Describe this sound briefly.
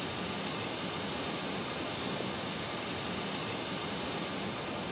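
Steady, even hiss of background noise in a silent room.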